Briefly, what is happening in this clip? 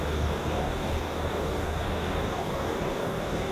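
Steady, even outdoor ambience like a soft hiss.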